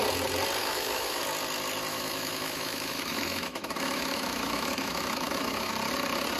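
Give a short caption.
Cordless impact driver running almost without pause as it drives a FastenMaster LedgerLok structural screw into a deck ledger board, a self-drilling screw going in without a pilot hole.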